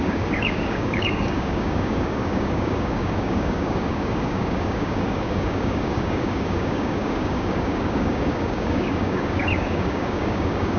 太麻里溪, 溪頭 太麻里鄉 - On the river bank
stream sound, On the river bank, The distant train travels through, Dog barking, Bird call
Zoom H2n MS+XY
Taitung County, Taiwan